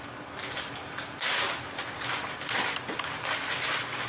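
Clear plastic bag crinkling and paper manuals rustling as they are slid out of the sleeve, in irregular bursts, the loudest starting about one and a half seconds in.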